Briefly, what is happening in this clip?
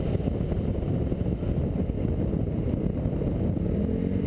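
Honda CRF250R's single-cylinder four-stroke engine running at road speed under heavy wind rush on the helmet camera.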